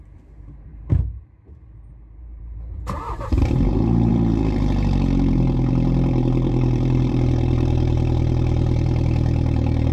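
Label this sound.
car engine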